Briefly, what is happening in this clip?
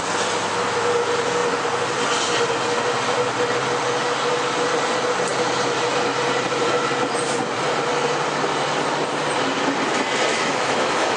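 GO Transit Bombardier Bi-Level commuter coaches rolling past close by: a steady rumble of steel wheels on rail, with clicking as the wheels cross rail joints.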